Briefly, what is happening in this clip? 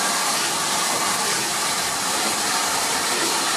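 Steam locomotive 34053 'Sir Keith Park', a rebuilt Bulleid Battle of Britain class Pacific, moving slowly past with a loud, steady hiss of steam and soft exhaust beats now and then.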